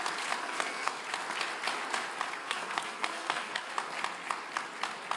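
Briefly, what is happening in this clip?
Audience applauding: dense clapping from many people that breaks out at once.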